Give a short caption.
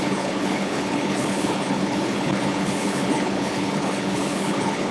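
Rotary premade-pouch powder packing machine running.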